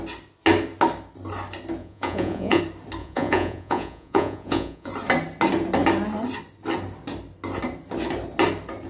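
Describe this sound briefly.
Steel slotted spatula stirring sesame seeds as they dry-roast in a nonstick kadai.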